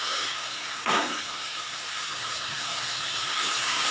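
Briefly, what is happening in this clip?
Wonton skins deep-frying in hot oil in a wok: a steady sizzle.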